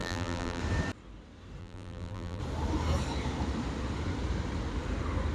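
Riding noise from a motorcycle on the move: a steady rush of wind on the microphone over a low engine and road rumble. It drops away suddenly a little over half a second in, then builds back up to full level.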